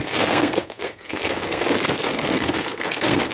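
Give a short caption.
Thin clear plastic bag crinkling and rustling in irregular spurts as it is pulled and pushed off by hand.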